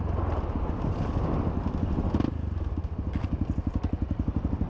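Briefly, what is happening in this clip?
Honda CRF 250F single-cylinder four-stroke dirt bike engine running through an aftermarket Belparts exhaust while being ridden off-road. The engine rises and falls with the throttle.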